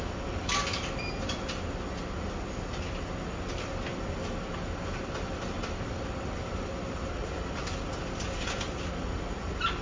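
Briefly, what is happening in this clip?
Steady low drone of the ferry's engines and machinery heard on the passenger deck, with a few scattered clicks and clunks from a vending machine being operated and a packaged meal being taken out of its slot.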